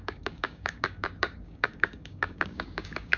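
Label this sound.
stirring utensil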